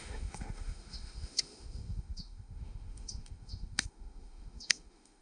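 Fishing pliers clicking a few sharp times at a hook in a trout's mouth, over a low rumble on the microphone, with small birds chirping briefly in the background.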